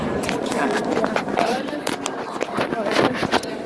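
Irregular knocks and rubbing from a phone being moved and handled close to its microphone, mixed with a few short voice sounds; the knocks die away near the end.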